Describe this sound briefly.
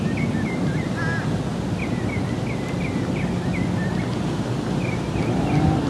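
Small birds chirping in quick short series, over a steady low hum.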